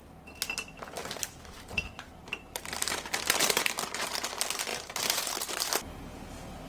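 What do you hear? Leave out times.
Clear plastic bag crinkling as cookies are pulled out of it and set down on a porcelain plate, with small clicks of cookies against the plate.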